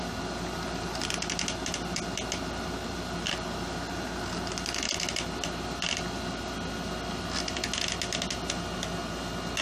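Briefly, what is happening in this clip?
Work noise from hot-gluing cardboard fins onto a cardboard rocket tube.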